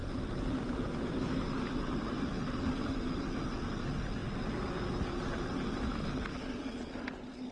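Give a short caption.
Mountain bike riding down a dirt trail: rolling and rattling ride noise with a steady hum.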